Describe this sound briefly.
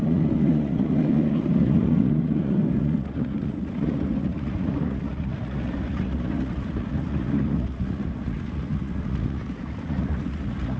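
Dog sled's runners sliding over a packed-snow trail, with wind on the microphone.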